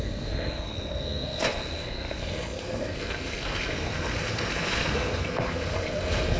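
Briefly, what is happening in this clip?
Night ambience at an African waterhole: a continuous low rushing noise.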